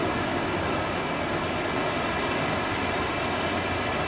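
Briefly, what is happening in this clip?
Agave shredding and milling machinery running steadily with a constant mechanical drone as cooked agave is torn into fibre.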